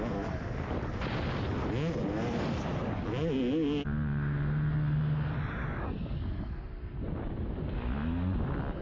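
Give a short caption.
Dirt bike engine heard from on board while riding, its revs rising and falling over and over.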